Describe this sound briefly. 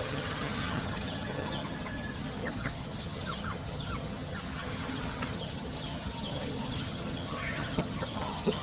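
A rooster and chicks foraging: faint clucking and soft peeping with a few sharp clicks.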